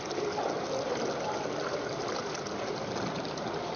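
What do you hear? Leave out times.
Water pouring into a live-fish holding tank and churning its surface, with air bubbles rising: a steady splashing and gurgling.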